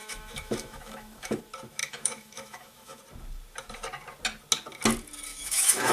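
Scattered small metallic clicks and scrapes of a steel string wire, cut from motorcycle cable, being threaded into the string holder of a handmade wooden gusli, with a brief louder rub near the end.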